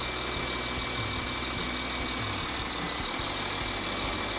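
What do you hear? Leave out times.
A 2011 Volkswagen Touareg's engine idling steadily, heard with the bonnet open.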